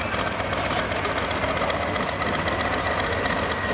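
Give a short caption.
A John Deere hot farm pulling tractor's turbocharged diesel idling steadily.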